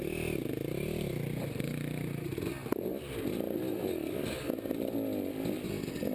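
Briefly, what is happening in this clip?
Dirt bike engine heard from the rider's helmet camera, its pitch rising and falling over and over as the throttle is opened and closed on a rough trail.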